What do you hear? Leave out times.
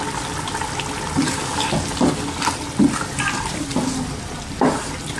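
Wooden spoon stirring mutton and potatoes in thick masala in an aluminium pressure-cooker pan during the bhuna (frying) stage, over a low, steady sizzle of the cooking gravy.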